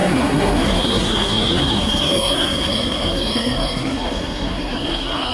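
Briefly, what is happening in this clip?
Northern Class 195 two-car diesel multiple unit braking to a stop, its brakes squealing in several high, wavering tones over the train's rumble, which slowly eases as it slows; very squeaky brakes.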